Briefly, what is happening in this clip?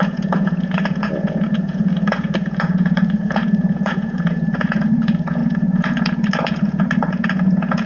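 Underwater ambience picked up by a submerged camera: dense, irregular clicking and crackling over a steady low hum.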